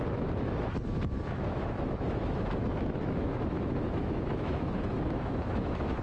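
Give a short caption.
Heavy, steady wind noise on the microphone of a motorcycle cruising at highway speed, with the bike's running and road noise underneath.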